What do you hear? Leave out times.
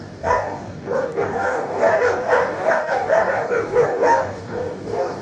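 Dogs barking repeatedly.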